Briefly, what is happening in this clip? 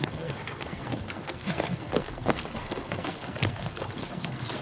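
Horse-drawn carriage approaching.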